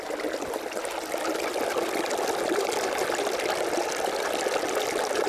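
Water trickling and pouring steadily, a splashy hiss full of small drips and bubbles that grows a little louder about a second in.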